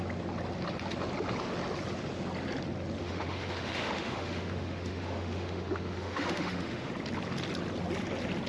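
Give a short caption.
Boat engine running with a steady low drone, under a wash of wind and water noise.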